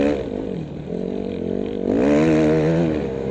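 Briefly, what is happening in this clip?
Dirt bike engine heard from on board, rising and falling in pitch again and again as the throttle is opened and closed, with occasional knocks and rattles.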